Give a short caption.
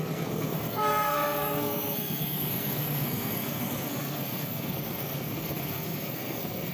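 Passenger train passing behind a diesel locomotive.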